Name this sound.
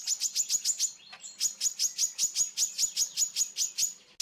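sunbird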